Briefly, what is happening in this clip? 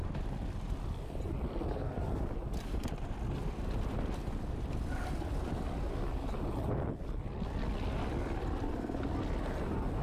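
Wind buffeting a helmet-mounted camera's microphone as a downhill mountain bike descends, over steady tyre noise on dirt and rock and frequent sharp knocks and rattles from the bike taking hits.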